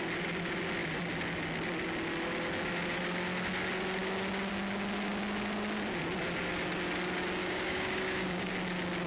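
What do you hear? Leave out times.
Formula Campus single-seater race car's engine at speed, heard from the open cockpit.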